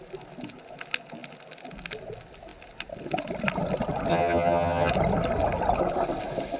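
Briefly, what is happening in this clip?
Scuba diver's exhaled bubbles rumbling underwater.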